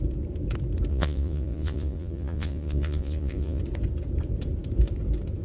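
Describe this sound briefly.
Wood fire burning in a stove's firebox: a steady low rumble with irregular sharp crackles and pops from the logs.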